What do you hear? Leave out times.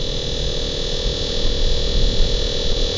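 A steady, dial-tone-like hum at two pitches over a low, uneven rumble, the kind wind makes on an outdoor microphone.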